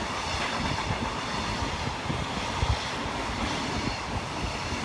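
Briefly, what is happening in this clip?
EF66 electric locomotive running through the station at speed with a container freight train.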